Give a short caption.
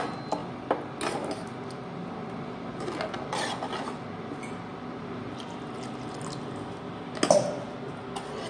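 A metal spoon stirs and scrapes through tomato-tamarind rasam broth in a nonstick saucepan, clinking repeatedly against the pan, over a steady hiss from the hot pan.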